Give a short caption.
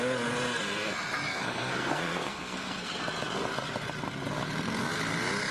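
Hercules off-road motorcycle's single-rotor Sachs Wankel engine revving up and down over and over as the bike is ridden hard.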